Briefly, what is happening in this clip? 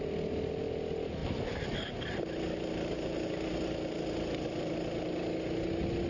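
Racing kart engine under full throttle, its pitch climbing steadily along each straight and falling away as the kart slows for corners.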